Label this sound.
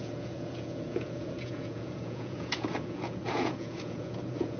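kitten claws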